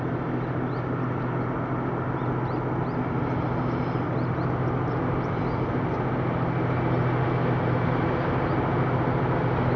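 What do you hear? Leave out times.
A DF200 diesel locomotive hauling a freight train approaches, its engine drone growing steadily louder. Small birds chirp in the background.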